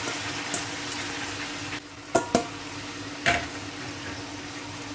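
Chicken and spice masala sizzling in a steel kadai as raw rice is poured over it; the sizzle drops about two seconds in, then a few sharp knocks of utensils against the pan, with the quieter sizzle going on under a steady low hum.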